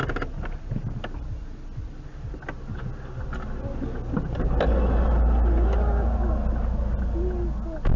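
Dash-cam audio of a heavy lorry passing close alongside the stopped car, a deep rumble building from about three and a half seconds in, followed about seven and a half seconds in by a single loud, sharp thump.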